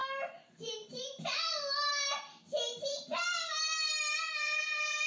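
A two-year-old girl singing three high notes, the last one held long and steady.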